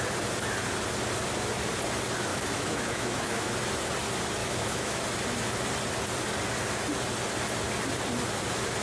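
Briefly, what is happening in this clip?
Steady outdoor background hiss with a few faint ticks.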